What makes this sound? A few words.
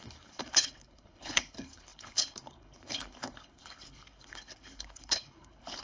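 slime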